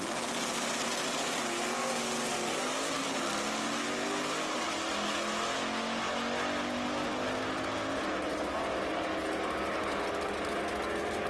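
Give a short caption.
Two 1960s Super Stock drag cars' V8 engines at full throttle on a side-by-side run, the engine notes climbing again and again as they shift up through the gears.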